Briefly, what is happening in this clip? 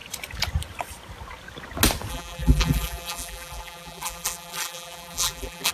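A hoe chopping and packing wet mud around a bamboo fish trap.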